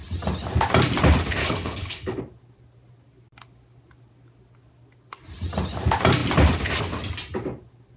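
A toy remote-control car running across a tile floor in two bursts of about two and a half seconds each, the first starting just after the start and the second about halfway through, each a noisy rattling whir from its small motor and wheels.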